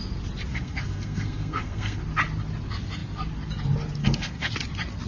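A dog panting and sniffing close by, with scratchy rustles of potting soil and plant stems being handled.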